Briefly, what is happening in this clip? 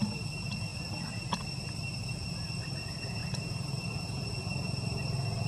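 Steady high-pitched drone of insects.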